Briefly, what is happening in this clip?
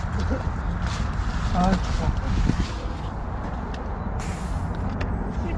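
Golf cart riding along a paved cart path.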